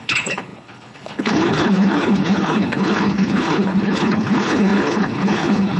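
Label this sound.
engine cranking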